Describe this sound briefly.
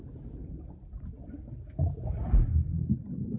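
Water churning and bubbles rising around a swimmer, heard through a submerged phone: a muffled rumbling and gurgling that swells and fades in waves, with a few sharp knocks.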